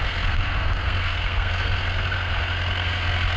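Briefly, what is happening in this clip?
1956 International B-250 tractor's four-cylinder diesel engine running steadily under load while pulling a two-furrow reversible plough through the ground.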